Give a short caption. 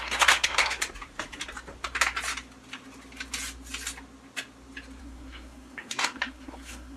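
Packaging being handled.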